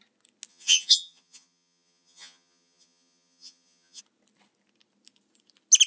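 Rosy-faced lovebirds pecking and cracking seed among sprouts in a plastic food bowl: scattered small clicks and crunches. A short high squeak comes about half a second in, and another at the very end.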